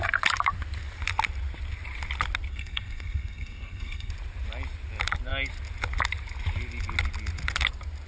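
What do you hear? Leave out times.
Muffled low rumble of river current heard through a submerged camera's waterproof housing, with scattered sharp clicks and knocks.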